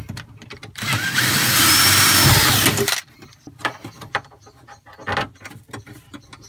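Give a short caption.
Hand-handling noise of nylon webbing being threaded through a metal strap against a plastic kayak hull: scattered rubbing, clicks and knocks.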